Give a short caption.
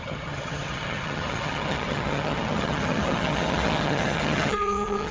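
Diesel freight locomotive approaching, its engine growing steadily louder.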